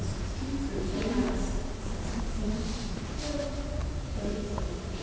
in a local modern art gallery, high reflective walls, people talking, footsteps
soundmap international
social ambiences/ listen to the people - in & outdoor nearfield recordings